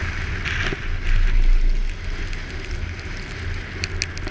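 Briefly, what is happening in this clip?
Wind buffeting the microphone of a camera on a moving chairlift, a low rumble with hissing gusts that swell and fade several times.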